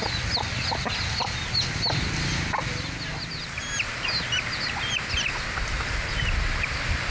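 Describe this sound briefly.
Backyard native chickens peeping: a steady stream of short, high, falling notes from chicks and young birds, with some clucking among them.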